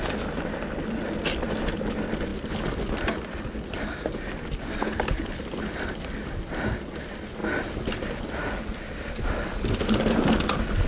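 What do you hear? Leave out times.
Mountain bike riding down a dry dirt trail: tyres running over the ground and the bike rattling and clattering over bumps.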